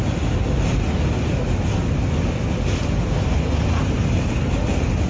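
Train running at speed, heard from inside the car: a steady low rumble of wheels on rails.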